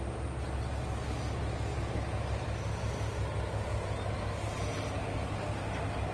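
Diesel railcar standing at the platform with its engine idling: a steady low hum.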